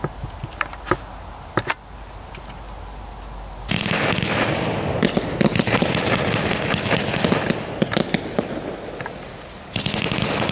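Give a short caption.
A 75-shot, 500-gram firework repeater cake firing.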